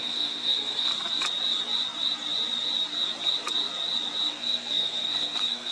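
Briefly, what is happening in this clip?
Crickets trilling steadily in a fast, even, high-pitched pulse that never lets up, over a faint low drone, with a few faint clicks.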